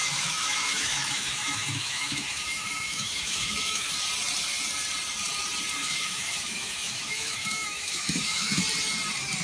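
TOMIX N-scale KiHa 40 model diesel railcar running on its track, its small electric motor whirring with a faint steady high whine. Irregular soft low knocks come through, a little stronger near the end.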